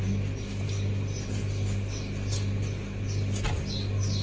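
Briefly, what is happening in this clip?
Soft, scattered taps and clicks of hands pressing and turning semolina bread dough in a woven wooden bowl, over a steady low hum.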